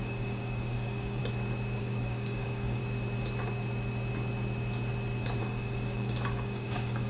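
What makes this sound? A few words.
computer clicks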